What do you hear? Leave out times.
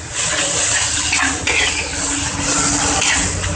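Mie Aceh noodles stir-frying in a large steel wok.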